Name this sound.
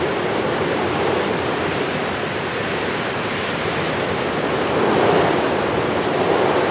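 surf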